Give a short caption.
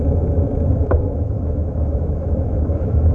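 Wind buffeting a bicycle-mounted action camera's microphone while riding, a steady low rumble with road noise underneath.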